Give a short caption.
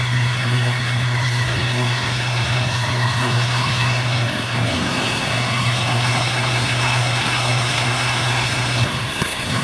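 Grizzly G0759 milling machine running an automatic cut.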